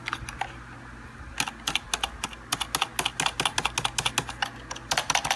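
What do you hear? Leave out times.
Keys of a Tt eSports Commander mechanical-feel gaming keyboard being pressed and typed on: scattered single key clicks.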